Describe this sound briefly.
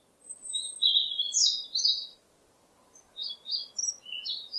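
Birdsong.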